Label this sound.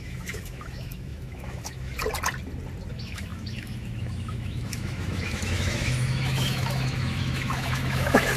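water splashing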